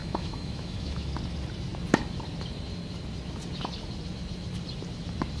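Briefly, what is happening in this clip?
Tennis ball struck back and forth by rackets in a rally, with bounces on a hard court.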